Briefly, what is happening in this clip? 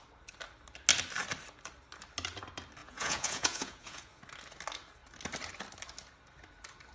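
Crinkling and tearing of the plastic film on a tray of raw chicken as it is cut open with a knife and handled, with light clicks and knocks of the knife and tray on a plastic cutting board.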